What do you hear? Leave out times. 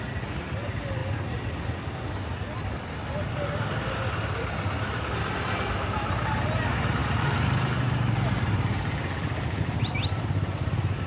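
Busy street traffic: minibus and motorcycle engines running and passing close by, a steady low rumble with the indistinct voices of people around.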